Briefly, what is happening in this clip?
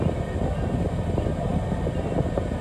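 Steady diesel engine drone heard from inside a vehicle cab, with a log loader working nearby.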